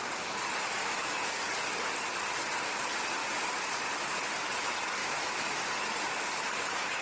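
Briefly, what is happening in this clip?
Steady rushing of flowing water, an even hiss that does not change.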